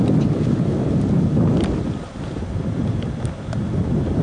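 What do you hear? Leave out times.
Wind buffeting the microphone.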